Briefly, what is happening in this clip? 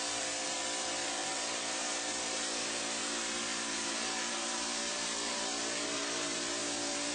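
Goldblatt drywall texture hopper gun spraying knockdown mud on compressed air.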